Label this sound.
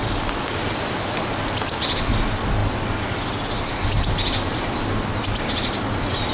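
songbird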